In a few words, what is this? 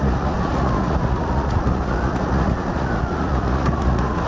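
siren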